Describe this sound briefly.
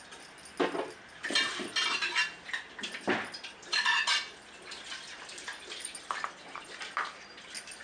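Hands rubbing turmeric onto raw surmai fish steaks in a steel plate: irregular scrapes, clinks and taps of fingers and fish pieces against the metal plate and a ceramic spice plate.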